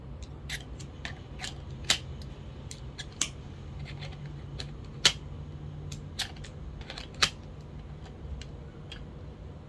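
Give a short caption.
Irregular sharp clicks and taps of small metal and plastic camera-mount parts being handled: a phone clamp and quick-release plate being fitted and turned on a tripod ball head. About twenty clicks, scattered unevenly, a few louder snaps among them.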